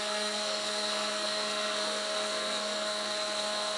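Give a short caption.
Hydraulic winch running on a test bench, its hydraulic motor and the stand's pump giving a steady hum with a high whine, unchanged throughout.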